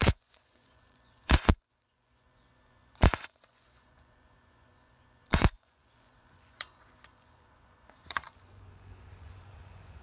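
Lincoln PRO MIG 140 flux-core wire-feed welder laying short tack welds on a thin dirt-bike muffler at a low heat setting. The arc crackles in four loud, brief bursts about one and a half to two seconds apart, then two fainter short ones.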